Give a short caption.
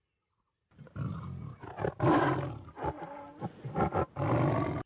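Tiger roaring.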